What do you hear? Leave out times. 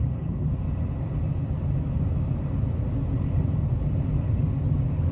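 Steady low rumble inside the passenger cabin of the Hokuto Limited Express, a diesel express train, as it runs along the track.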